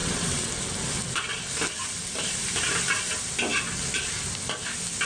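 Diced celery and onion sizzling in hot oil in a wok while a metal spatula scrapes and taps against the wok in short, irregular strokes over the steady sizzle.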